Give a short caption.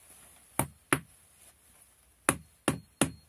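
Sharp knocks on wood as short boards and joists are knocked into place in a small pit floor.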